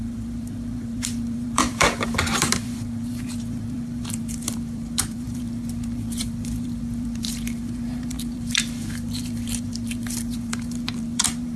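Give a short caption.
Pink slime from a cut-open stress ball being pressed and poked with the fingers.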